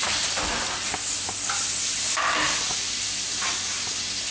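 Chopped onion and sage sizzling as they fry in melted butter in a frying pan, a steady hiss, with a short, louder noise about halfway through.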